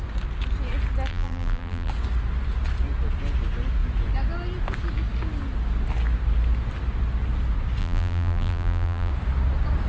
Düsseldorf, Hofgarten, Weg am See
Mittags auf dem Seeweg nahe der stark befahrenen Verkehrswege - Schritte auf Kies, vereinzelte Rufe des Seegefieders, stimmen von passanten
soundmap nrw: social ambiences/ listen to the people - in & outdoor nearfield recordings
21 August